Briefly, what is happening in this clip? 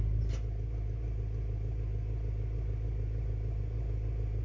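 BMW F10 M5's twin-turbo V8 idling through its exhaust tips.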